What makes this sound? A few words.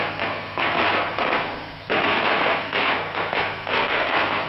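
firecrackers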